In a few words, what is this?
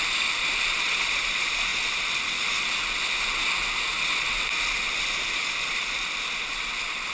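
whitewater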